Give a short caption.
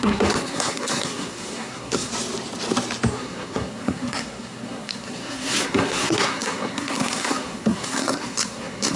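Handling noise from a ribbon being untied and pulled off a cardboard gift box.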